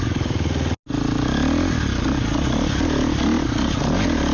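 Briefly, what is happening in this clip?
Enduro dirt bike engine running loud and steady, the revs rising and falling under changing throttle.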